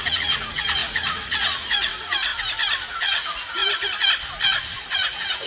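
Rapid, high chirping calls, each note sliding down in pitch, repeated several times a second with more than one caller overlapping, over a steady high whine.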